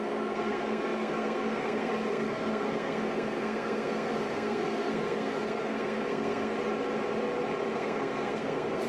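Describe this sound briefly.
Metal lathe running steadily while rough-turning a steel bar, its spinning chuck and drive giving a constant whine of motor and gears.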